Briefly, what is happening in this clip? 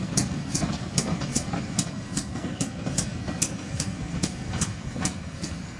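Steam-hauled train of passenger coaches, behind a GWR pannier tank engine, rumbling along the line and fading as it draws away.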